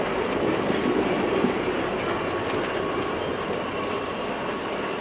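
Narrow-gauge passenger coaches rolling past on the track: a steady rumble of wheels on rail with a few sharp clacks and a thin, steady high squeal from the wheels.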